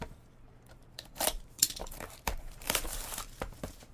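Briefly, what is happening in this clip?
A cardboard trading-card box being slit open and the foil-wrapped pack inside crinkling as it is worked out.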